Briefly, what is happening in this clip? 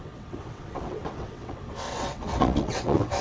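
Handling noises.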